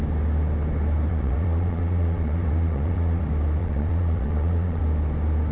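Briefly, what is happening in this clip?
Twin Otter floatplane's two PT6A turboprop engines and propellers, heard from inside the cabin, droning steadily on final approach to a water landing.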